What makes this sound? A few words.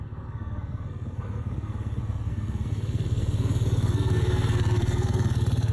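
vehicle engine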